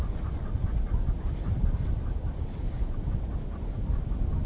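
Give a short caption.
Wind buffeting an outdoor camera microphone: a loud, gusting low rumble, with rustling as the wearer walks through tussock grass.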